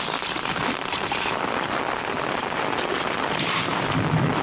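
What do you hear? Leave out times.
Muddy water being bailed with a plastic bucket.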